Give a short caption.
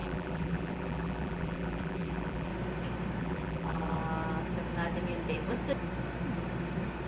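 A steady low mechanical hum.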